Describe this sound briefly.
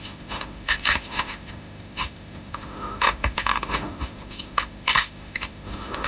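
Small plastic clicks and scrapes from handling a Hot Toys Mandalorian jetpack accessory while clear plastic flame-effect pieces are pushed into its thruster nozzles.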